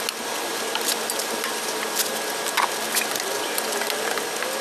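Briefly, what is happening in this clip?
Scattered clicks and knocks of a scrub brush against a bicycle's frame and wheels, with the splash of the brush in a bucket of soapy water, over a steady hiss and a few faint short rising whistles.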